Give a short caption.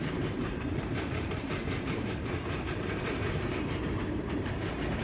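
Cars of a passing freight train rolling by: a steady loud rumble with a fast clatter of wheels over the rails.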